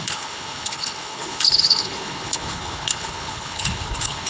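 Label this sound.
clicks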